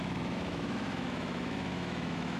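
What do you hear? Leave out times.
Sustained rapid automatic fire from several machine guns, a minigun among them, shooting at once: a dense, continuous rattle of shots with no pause.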